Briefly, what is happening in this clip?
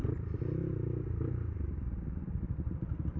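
Motorcycle engine running at a steady road speed.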